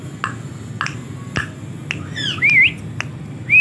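White cockatoo giving two short wavering whistles that dip and rise, one about two seconds in and one near the end, over a run of sharp clicks about every half second.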